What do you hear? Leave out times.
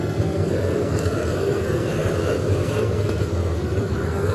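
A pack of figure-8 race cars running at race pace, their engines blending into one steady, loud drone with no letup.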